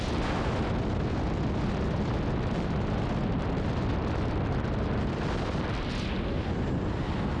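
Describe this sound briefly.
Heavy wind rush buffeting the microphone from a moving pickup truck at highway speed, with road and engine noise underneath; a steady, loud roar.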